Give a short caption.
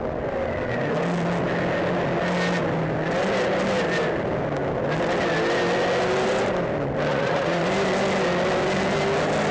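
Racing saloon car's engine heard from on board at race pace, its note climbing under acceleration and dropping back in steps for gear changes and braking into corners. Short bursts of rushing hiss come and go over the engine.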